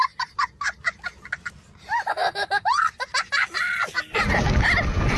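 A small child laughing: a quick run of short high-pitched laughs at about four or five a second, then longer squealing laughs that slide up and down in pitch, ending about four seconds in.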